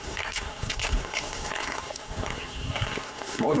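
Hikers' footsteps and trekking poles clicking on a grassy, stony mountain trail, an irregular scatter of sharp ticks and scuffs. A man's voice starts near the end.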